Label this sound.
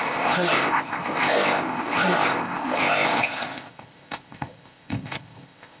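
starter motor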